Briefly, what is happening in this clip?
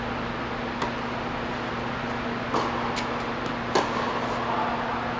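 Tennis rally on an indoor hard court.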